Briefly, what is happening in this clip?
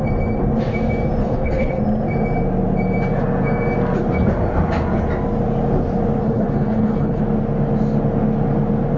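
Nissan Diesel Space Runner RA (PKG-RA274MAN) city bus with a manual gearbox, its diesel engine running steadily while under way, heard from on board.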